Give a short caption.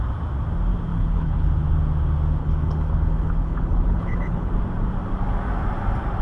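Car driving on a city street, heard from inside the cabin.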